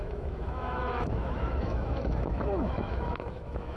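Cricket ground ambience on a TV broadcast: a low steady crowd murmur with faint shouts. Near the end comes a single sharp crack, the bat striking the ball for a six.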